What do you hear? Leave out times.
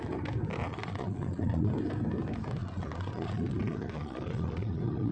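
Wuling Almaz 1.5 turbo SUV on the move: a steady low rumble of engine and road noise.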